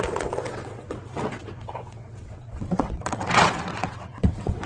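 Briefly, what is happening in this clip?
French bulldog sniffing and licking at a plastic dog-food storage bin, in irregular noisy bursts.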